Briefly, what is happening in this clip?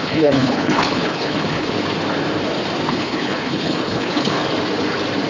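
Steady rush of running water.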